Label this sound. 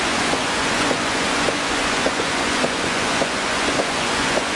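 noise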